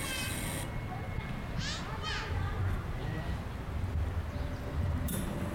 Feuerskulptur im Marzili
Jetzt Kunst No.3, Kunstinterventionen im Marzilibad, Feuerskulptur von Paul Wiedmer, ab und zu macht sich eine Flamme bemerkbar, ein Feuer das sich ins rechte Licht rückt und dem Herbst die Wärme zeigt.
Bern, Schweiz, 16 October 2011, ~15:00